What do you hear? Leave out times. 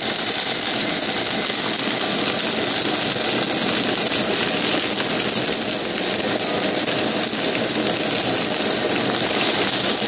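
Ground-beef burger patties sizzling steadily in hot oil in a nonstick frying pan, with a few faint clicks.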